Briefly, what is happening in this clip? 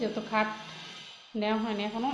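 A toddler babbling and vocalizing without words, in short phrases.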